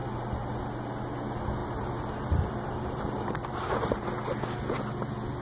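Steady low background hum, with a few light, irregular clicks and handling noises in the second half.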